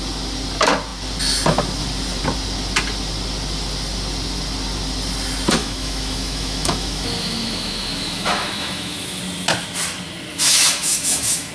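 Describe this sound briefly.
Hollow plastic knocks and clatter as the mixer's plastic tank adapter is handled and a plastic bottle is set into its holder, over a steady low hum.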